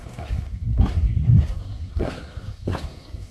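Footsteps walking over gravel and onto a concrete slab: a string of irregular, fairly quiet crunches and scuffs.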